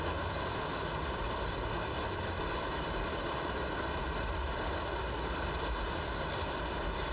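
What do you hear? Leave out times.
Waterfall pouring into a deep stream pool: a steady, loud rush of water with a deep rumble underneath, the stream running high after rain.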